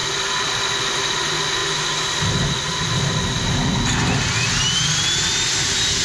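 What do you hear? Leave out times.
Small homemade turbojet engine starting up on hawthorn tincture (an alcohol fuel) instead of kerosene.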